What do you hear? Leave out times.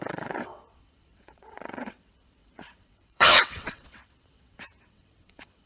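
Bulldog puppy barking.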